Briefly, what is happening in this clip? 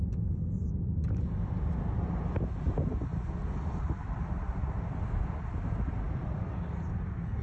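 Car road noise: a steady low rumble.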